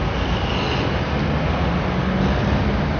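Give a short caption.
Steady street-traffic ambience: an even wash of noise with a low rumble, running without a break.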